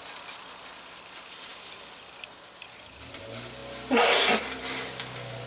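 Tomatillos and serrano peppers sizzling as they cook, a steady hiss with scattered crackles. A short, louder burst of noise comes about four and a half seconds in.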